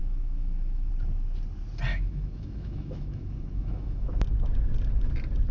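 Steady low rumble of a Toyota SUV driving, heard from inside the cab. It gets louder about two-thirds of the way through, with scattered light clicks and rattles.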